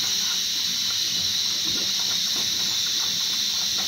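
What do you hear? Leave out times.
Steady high insect chirring, with faint quick wet clicks of a dog eating from a bowl.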